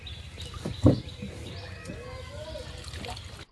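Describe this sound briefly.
Water trickling and dripping as a cast net's weighted skirt is dipped into a pond and lifted out.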